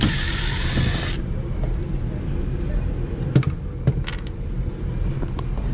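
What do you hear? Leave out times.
Steady low hum of a running Ruud air handler's indoor blower.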